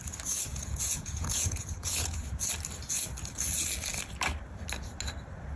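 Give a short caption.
Metal hand-held pencil sharpener shaving a wooden pencil.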